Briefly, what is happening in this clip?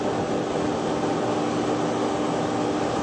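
Portable car crusher's engine running revved up, driving the hydraulic pump while the control handles are worked to raise the cylinders.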